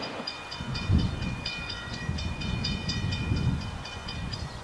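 Railroad crossing bell ringing in rapid, even strokes as a train approaches, starting about half a second in and stopping shortly before the end, over a low rumble.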